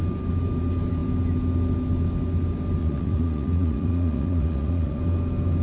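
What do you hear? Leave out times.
Jet airliner cabin noise in flight: a steady drone of engines and rushing air, with several constant hums layered over it. Heard from inside the cabin at a window seat.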